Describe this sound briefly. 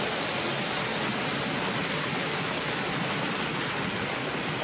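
HO-gauge model train of old-type passenger coaches rolling along layout track: a steady, even wheel-on-rail rumble that fades gradually as the last cars pull away.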